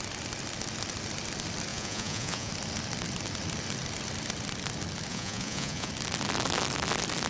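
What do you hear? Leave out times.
Stearman biplane's radial engine running steadily at cruise, heard from the open cockpit under a heavy rush of wind.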